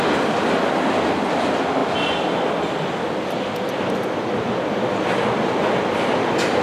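Freightliner Class 66 diesel locomotive, with its EMD two-stroke V12 engine, running as it rolls slowly in at the head of a container freight train. A steady rumble of engine and wheels.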